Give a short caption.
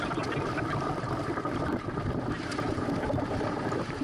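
Steady rush of wind and water on a sailboat under way.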